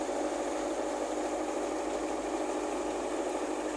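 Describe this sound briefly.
NVT (New Vishvakarma) tractor-driven thresher running steadily as dry crop plants are fed into it, a constant mechanical hum with a rushing hiss of threshed material.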